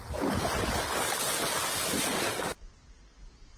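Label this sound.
water splashing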